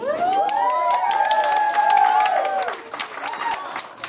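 A roomful of guests cheering and whooping with clapping, many voices at once; it dies away about three seconds in.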